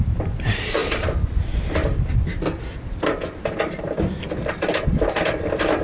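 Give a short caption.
Irregular clicks, knocks and rubbing as gloved hands and a cordless drill-driver work bolts on a truck's underhood panel, with a low wind rumble on the microphone that drops out at times.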